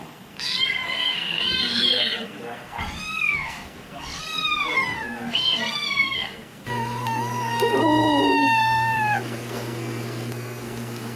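Young kittens mewing: about six short, high, arching mews, some overlapping. After a cut, one longer meow falls slowly in pitch over a low steady hum.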